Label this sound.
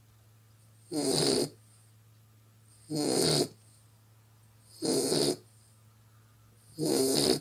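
dog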